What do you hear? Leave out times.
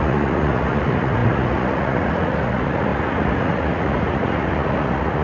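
A steady engine drone under a noisy rush, its pitch drifting slightly up and down.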